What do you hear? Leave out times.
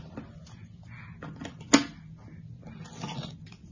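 Jigsaw puzzle pieces being handled, slid and pressed into place: irregular light clicks and taps, with a few sharper ones and soft shuffling between them.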